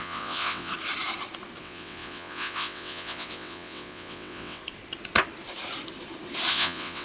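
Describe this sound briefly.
Pages of a small lined paper notebook being flipped and riffled by hand: soft papery rustles and flicks.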